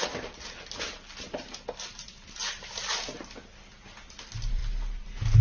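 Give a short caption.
Trading-card packs and cards handled: irregular crinkling and tearing of pack wrappers and the crisp rustle of cards being flicked through.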